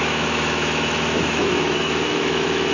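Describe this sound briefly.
Concrete batching plant and trailer-mounted concrete pump running together with a steady machine hum.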